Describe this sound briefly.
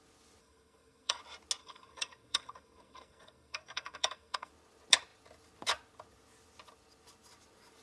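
A wrench clicking and clacking against the lug of an InSinkErator garbage disposal's mounting ring as the ring is worked around on the sink mount.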